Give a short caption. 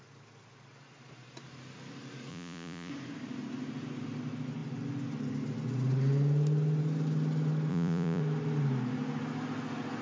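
2005 Dodge Magnum R/T's 5.7 L Hemi V8 through a Flowmaster American Thunder exhaust, heard from inside the cabin while driving.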